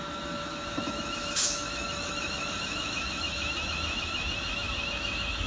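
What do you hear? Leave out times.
Class 350 Desiro electric multiple unit pulling away.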